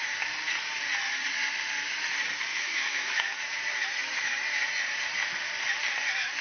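Battery-powered electric salt grinder running continuously as it grinds salt into a pot. It makes a steady grinding whir with a faint wavering motor whine and a few sharp ticks from cracking salt crystals.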